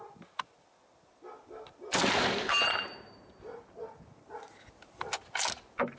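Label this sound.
rifle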